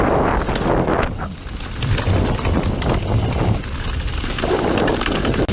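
Wind rushing over the microphone of a camera on a Specialized Demo downhill mountain bike descending a dirt trail, uneven in strength, with the low rumble of the tyres and a few knocks and rattles from the bike.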